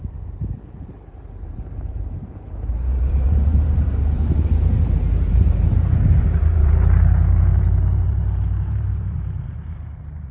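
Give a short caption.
A 4x4 pickup truck carrying a camper drives along a snowy road and passes close by, its engine and tyre rumble.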